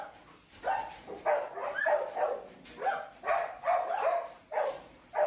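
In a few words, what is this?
dog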